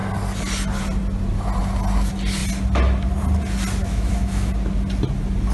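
Pencil lead faintly scratching on paper in a few short strokes, with a small tap about two and a half seconds in.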